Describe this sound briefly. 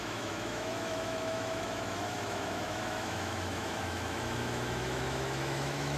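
Turbocharged Mazdaspeed3 four-cylinder on a chassis dyno in a full-throttle pull.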